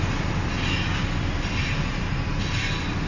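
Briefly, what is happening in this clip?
Electrostatic powder-coating line for brake pads running: a steady low machine drone from the conveyor and equipment.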